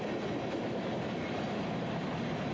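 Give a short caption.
Freight train's covered hopper cars rolling past, a loud, steady noise of steel wheels running on the rails.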